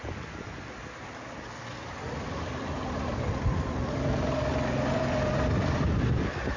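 Go-kart engine running, growing steadily louder as the kart approaches and passes close by, loudest about five and a half seconds in, then dropping away.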